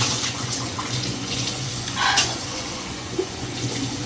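Running water, a steady rush like a tap left running.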